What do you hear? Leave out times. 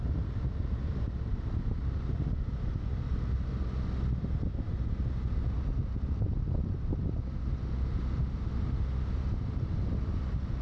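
Motorcycle cruising steadily at highway speed: constant wind rush over the microphone, with the engine and road noise underneath.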